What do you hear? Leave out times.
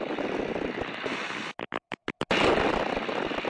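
Steady rushing noise of a de Havilland Tiger Moth in flight, heard from the open cockpit: the slipstream over the microphone mixed with the Gipsy Major four-cylinder inverted inline engine's drone.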